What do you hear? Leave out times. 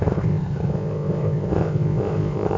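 Suzuki DR-Z70 pit bike's small single-cylinder four-stroke engine running at steady low revs while the bike is ridden.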